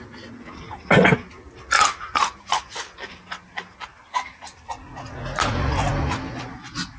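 Close-up eating sounds of raw jengkol (dog fruit) being chewed: irregular wet, crunchy clicks, with a sharp crunch about five and a half seconds in as a fresh piece dipped in sambal is bitten.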